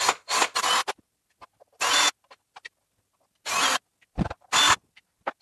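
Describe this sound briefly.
Cordless drill-driver run in short bursts as it backs screws out of a power supply's steel cover. A quick series of brief trigger pulses comes first.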